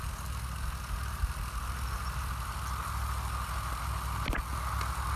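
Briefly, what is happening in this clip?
A model BR 2-8-0 locomotive and its coaches running steadily along the track: a faint motor whine over a low rumble.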